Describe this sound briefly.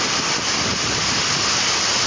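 Gusty wind and heavy rain in a storm.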